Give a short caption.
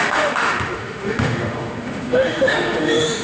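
Basketball bouncing on a hardwood gym floor during play.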